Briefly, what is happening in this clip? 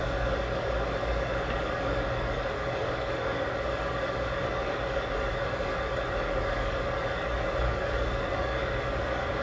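BGA rework station's hot-air blower and cooling fans running steadily during reflow of a GPU, a constant whir with a steady mid-pitched whine.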